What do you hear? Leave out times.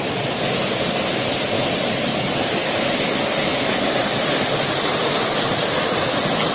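Steady rushing of a waterfall pouring into its plunge pool.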